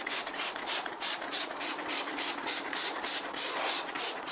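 Plastic spray bottle squirting water onto a towel to dampen it, in a quick even series of short sprays, about three a second.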